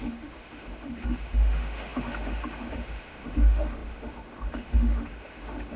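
Sea water lapping and slapping against the hull of a small outrigger fishing boat, with several irregular deep thuds.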